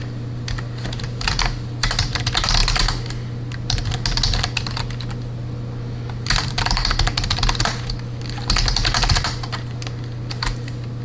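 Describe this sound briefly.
Fingers typing on a backlit computer keyboard.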